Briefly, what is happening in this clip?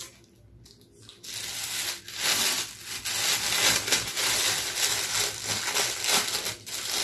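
Clear plastic bubble wrap crinkling and rustling as it is unwrapped from a camera by hand.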